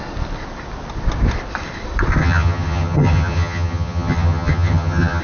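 Handling noises from hands fitting a part onto a car's front strut tower: a few soft knocks and rubbing sounds, the loudest a dull thump about three seconds in.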